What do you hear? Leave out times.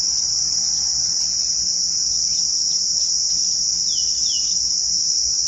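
Steady, high-pitched chorus of singing insects such as crickets, unbroken throughout, with a few short falling chirps over it now and then.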